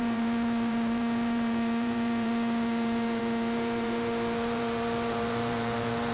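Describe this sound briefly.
RC model airplane's motor and propeller heard from a camera on board the plane: a loud, steady drone holding one pitch, the throttle held constant in cruising flight.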